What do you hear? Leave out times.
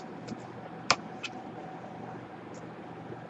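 Scattered light clicks of typing on a computer keyboard, in irregular runs and single taps.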